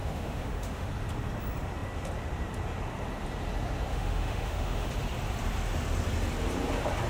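Steady low rumble of downtown street traffic, with a brief whine that bends in pitch near the end.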